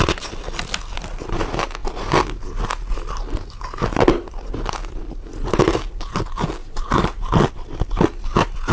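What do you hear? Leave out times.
Close-miked biting and chewing of a slab of pink-coated ice cake: a steady stream of crunches and crackles.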